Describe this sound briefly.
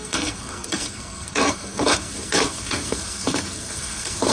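Metal spatula scraping and clicking against a wok, irregularly, as chopped onion and ginger are stirred into sautéing garlic, over a low sizzle of frying.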